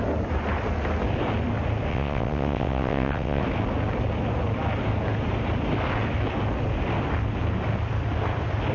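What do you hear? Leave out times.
Storm at sea on an old film soundtrack.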